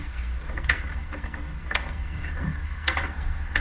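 A steam iron pressing a curtain seam on an ironing board: faint fabric handling with about four light clicks spread over a few seconds, over a low steady hum.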